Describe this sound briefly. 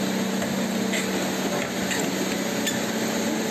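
Kobelco SK200 hydraulic excavator's diesel engine running steadily while the machine works its boom and bucket.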